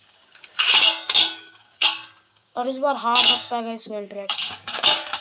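Beyblade spinning tops, a Slash Valkyrie among them, clashing and clattering in a steel kadhai, giving several sharp metallic clinks that ring off the pan, the loudest about half a second in and a quick run of them near the end as one top is knocked to a stop.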